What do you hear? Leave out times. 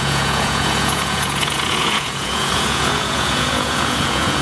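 Ultralight aircraft engine running steadily at low power.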